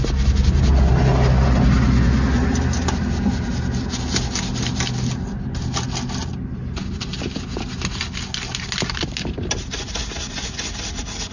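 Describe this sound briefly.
Bristle detail brush scrubbing the damp carpet and plastic of a car's center tunnel in quick back-and-forth strokes, coming in rapid clusters.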